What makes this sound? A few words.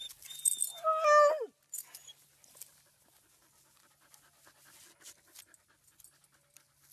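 dog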